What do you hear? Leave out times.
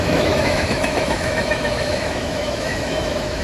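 CSX coal train passing at speed.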